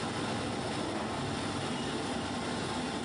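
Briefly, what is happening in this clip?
Steady, loud roaring noise of a street-food cooking stall, with a few faint metal clinks from utensils.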